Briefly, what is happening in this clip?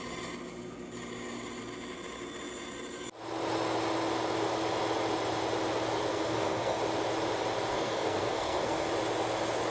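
A power saw cutting the half-inch plywood blank.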